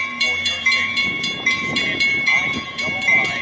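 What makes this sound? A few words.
train bell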